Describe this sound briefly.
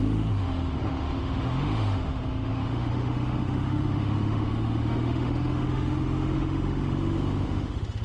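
Triumph T140's 750 cc parallel-twin engine running on the move with wind noise.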